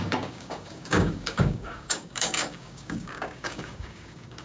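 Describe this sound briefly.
A building entry door being opened and let shut: a run of sharp clicks and knocks from the handle, latch and door.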